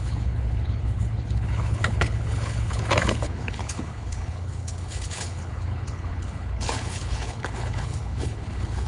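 Steady low rumble of wind on the microphone, with scattered light rustles and clicks from beach debris being handled, most clearly about two seconds in, around three seconds and near seven seconds.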